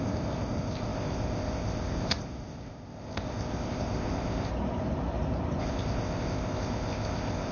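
Steady trickle and hum of running aquarium water, likely the tank's filter. A click a little over two seconds in is followed by a dip of about a second, then another click, and the running water returns.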